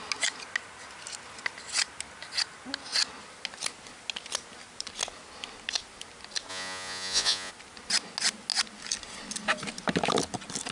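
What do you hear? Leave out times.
Short, irregular scraping strokes of a knife whittling a small twig thinner, each stroke shaving off wood.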